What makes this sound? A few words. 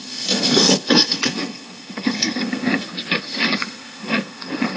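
hose fitting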